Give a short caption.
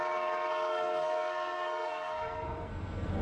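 A piano note fades out.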